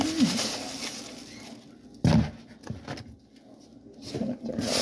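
Plastic meat packaging rustling and crinkling, with a short low vocal groan near the start. About two seconds in comes a single sharp thump as the raw pork ribs drop into a plastic mixing bowl, then more rustling near the end.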